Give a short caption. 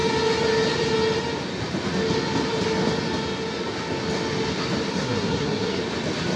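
An express train's passenger coaches running past at speed with a steady rumble and wheel clatter over the rail joints.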